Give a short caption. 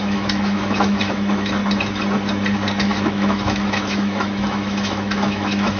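Arçelik 7103 Y front-loading washing machine with its drum turning fast through the wash water: a steady motor hum with water sloshing and clothes clicking and slapping in the drum.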